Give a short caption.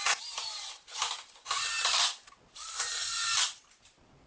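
Cordless drill-driver driving screws into wood in a series of short bursts.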